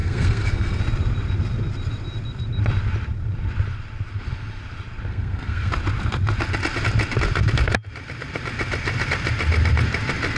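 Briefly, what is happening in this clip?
Wind buffeting a skydiver's helmet-camera microphone during the descent.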